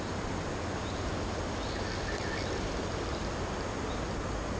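Steady outdoor noise of the river and wind, with a few faint bird chirps and one faint click about two and a half seconds in.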